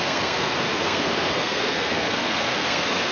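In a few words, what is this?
water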